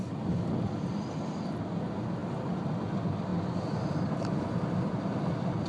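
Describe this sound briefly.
Steady low rumble of a car's engine and tyres on asphalt, heard from inside the cabin while driving slowly.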